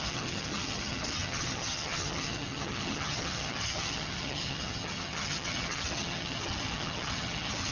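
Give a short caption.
Freight train of open-top gondola wagons rolling slowly past, a steady loud clatter and rumble of steel wheels. The wagons are taking the station's side route over track in poor condition, which makes the passage noisy.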